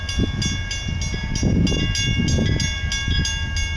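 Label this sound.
freight train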